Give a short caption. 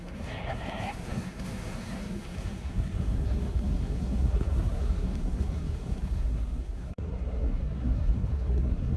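Off-road vehicle driving over desert sand, heard from inside the cabin.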